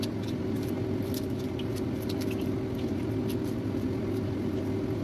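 Dry red onion skin crackling in short, irregular clicks as it is peeled off by hand, over a steady low hum.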